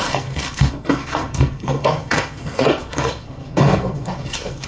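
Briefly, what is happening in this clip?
Trading-card pack wrappers being torn open and crinkled by hand, with the cards inside being handled in a quick, irregular run of small clicks and rustles.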